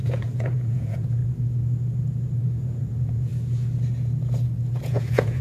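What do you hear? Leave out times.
A steady low hum, with a few brief soft rustles and knocks from a paperback picture book being handled, held up and swung down.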